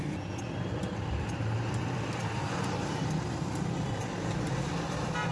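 A motor vehicle engine running steadily with a low rumble, with faint ticks about twice a second and a brief chirp near the end.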